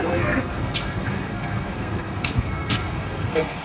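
Street traffic noise: a steady low hum of vehicle engines, broken by three short, sharp hisses.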